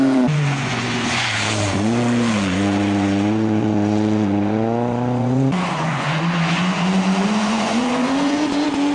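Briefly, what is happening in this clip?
Renault Clio rally car driving hard past and away, its engine note rising and dipping several times as the revs change, over the hiss of tyres on wet tarmac.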